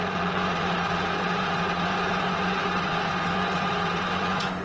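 Metalworking lathe running with a steady motor and gear hum while an 8.3 mm tapping drill in the tailstock chuck bores the centre of the part. Near the end there is a click and the motor note stops, as the lathe is switched off and starts to run down.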